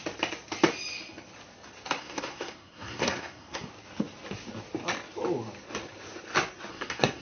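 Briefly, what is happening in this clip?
A cardboard shipping box handled and unpacked by hand: irregular rustles, scrapes and knocks of cardboard flaps and packaging.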